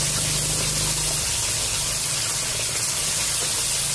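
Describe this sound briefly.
Small seasoned pieces of salem fish frying in hot oil in a wok.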